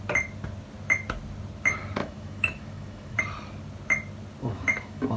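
Metronome ticking steadily with short, high beeps, about four every three seconds.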